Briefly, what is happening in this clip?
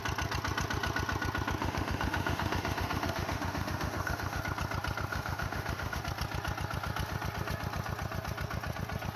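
Kubota single-cylinder diesel engine of a two-wheel walking tractor running steadily under load with an even, rapid beat, pulling a plough through wet paddy mud.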